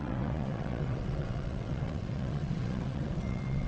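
Steady low rumble of road and engine noise inside a car's cabin.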